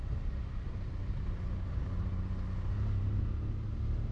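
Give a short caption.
BMW F800GT motorcycle's parallel-twin engine running on a mountain climb, its pitch rising and falling several times as it accelerates and slows through the bends, over a steady low rumble of wind and road.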